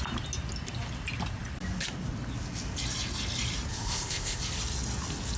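Cooking oil poured into a hot steel pan on a propane burner, crackling and spitting. About two and a half seconds in, brown sugar is poured into the hot oil and starts to sizzle, over the low steady rumble of the burner flame.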